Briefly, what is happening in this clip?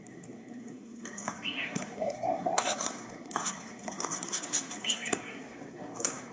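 Knife clicking and scraping against a steel plate as squares of soft barfi are cut and lifted out, in scattered light taps at irregular moments over a faint steady hum.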